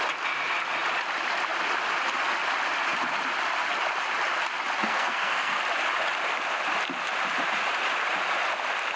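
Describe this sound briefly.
Hundreds of milkfish thrashing at the surface inside a closing seine net, making a dense, steady splashing.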